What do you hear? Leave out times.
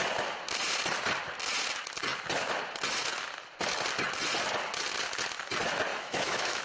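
Consumer firework shooting a rapid string of shots into the air, the bangs of launches and aerial bursts packed closely together. It starts a moment after a brief silence.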